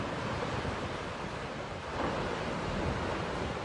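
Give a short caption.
Portage Glacier's ice face calving.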